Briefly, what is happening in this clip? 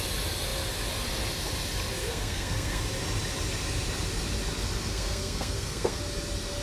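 Jammu Tawi–Barmer Express (14662) sleeper coach rolling slowly into a station.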